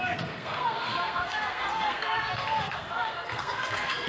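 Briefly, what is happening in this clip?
Basketball dribbling on a hardwood gym floor, with many indistinct overlapping voices of players and spectators shouting and talking throughout.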